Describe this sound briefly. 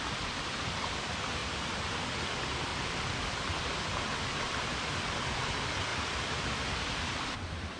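A waterfall rushing steadily as it pours over the rock edge.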